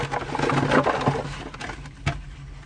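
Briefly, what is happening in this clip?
Green bamboo poles knocking and clattering against one another as they are handled and laid side by side, a long run of sharp wooden knocks with some scraping in between, in a small earthen room.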